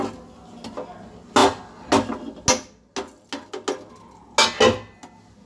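Plastic slotted spatula scraping and knocking against a nonstick frying pan while sugar and whole spices in ghee are stirred: a run of short, irregular scrapes and clacks, the sharpest about one and a half seconds in and again about four and a half seconds in.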